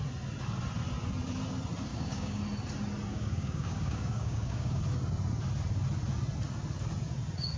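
Steady, loud low rumble of outdoor background noise, with two faint, short high-pitched tones, one about two seconds in and one near the end.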